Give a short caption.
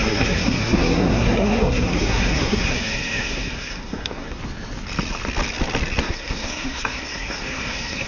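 Mountain bike riding along a dirt trail: a continuous rumble and rattle of tyres and frame, with wind on the microphone.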